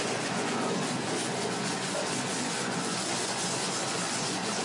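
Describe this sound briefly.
Hand scrubbing of a small tabletop with a cloth or sponge: a steady, rough rubbing made of many quick back-and-forth strokes.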